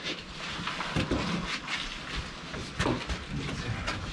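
Scattered scuffs and knocks of footsteps on rock and grit, the sharpest knock about three seconds in.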